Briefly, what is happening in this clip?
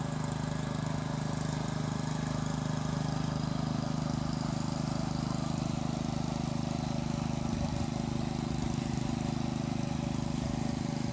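Small portable air compressor, engine-driven, running steadily at a constant speed as it supplies air to a spray gun.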